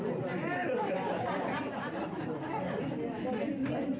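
Several people talking at once, an overlapping chatter of voices in a large hall.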